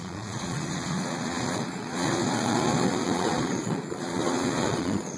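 Rock-crawling Jeep's engine revving under load as it climbs a rock ledge, its pitch rising and falling with the throttle. The sound drops off sharply near the end.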